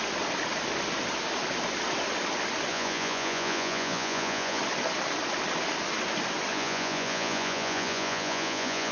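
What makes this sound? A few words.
running water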